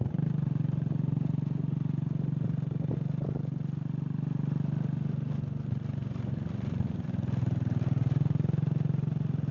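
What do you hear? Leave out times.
Small motor scooter engine running steadily as it is ridden, the engine note easing off and picking up again several times as the throttle changes.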